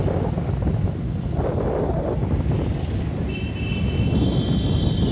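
Street traffic heard from a moving vehicle: a dense low rumble of engines and wind buffeting on the microphone. A little past halfway, high steady tones at several pitches come in together and hold.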